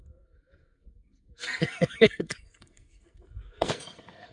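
A person's wordless vocal sound, about a second long, near the middle, followed by a shorter burst of noise a couple of seconds later.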